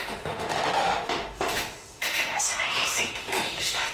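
Metal door lock and handle rattling and clicking as the door is worked open, with a sudden sharp click about two seconds in and another near the end.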